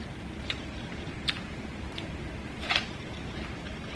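Biting and chewing a whipped-cream-topped strawberry: a few soft, short wet mouth clicks over a steady low background hum, the clearest about three seconds in.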